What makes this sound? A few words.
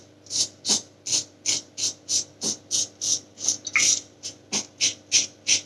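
razor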